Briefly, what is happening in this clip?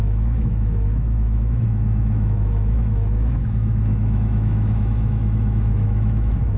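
Bobcat E42 mini excavator's diesel engine running steadily under load, heard from inside the operator's cab while the boom and bucket work.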